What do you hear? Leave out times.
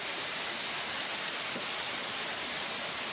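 Steady rushing noise of water, loud and unbroken, with no separate splashes or drops standing out.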